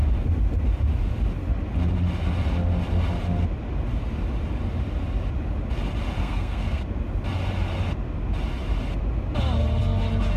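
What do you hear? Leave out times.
Car driving at road speed, heard from inside the cabin: a steady low rumble of engine and tyres on pavement.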